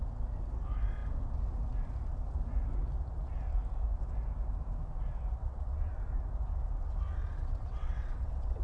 Tempelhofer Feld, Berlin, Deutschland - January afternoon ambience
at the poplars, afternoon in January, a few dun crows, dry leaves in the wind, Autobahn drone
(Sony PCM D50, DPA4060)